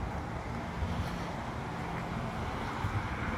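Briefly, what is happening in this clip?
A motor vehicle running steadily, with wind noise on the microphone.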